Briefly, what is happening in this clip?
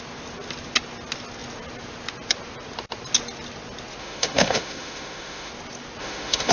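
Scattered small clicks, taps and clinks of balsa strips and small tools being handled on a workbench while sheeting a balsa model-plane fuselage.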